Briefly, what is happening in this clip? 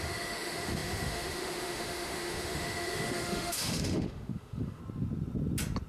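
Steady machine hum with several high whining tones.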